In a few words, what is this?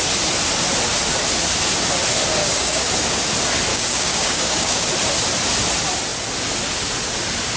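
falling water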